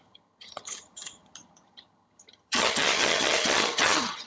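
Impact wrench hammering in a rapid rattle for about a second and a half as it breaks loose a lug nut on the truck's front wheel, after a few light clicks of the socket going onto the nut.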